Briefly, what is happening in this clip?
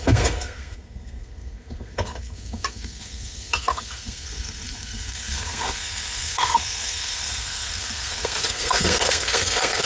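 A few knocks.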